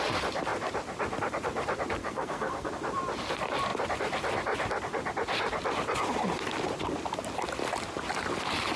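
English Setter panting quickly in short, even breaths, faint.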